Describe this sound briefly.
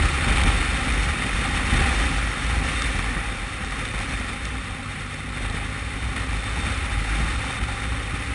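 Motorcycle at road speed: wind rushing over the bike-mounted camera's microphone, with the engine's steady note underneath.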